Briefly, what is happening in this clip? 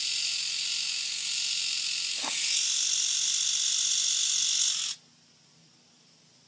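Small battery-powered eyebrow trimmer buzzing steadily against the brow.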